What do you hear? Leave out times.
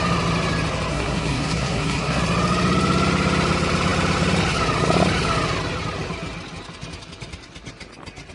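1982 Harley-Davidson FLT's 80-cubic-inch Shovelhead V-twin running shortly after a cold start, revved up and back down several times.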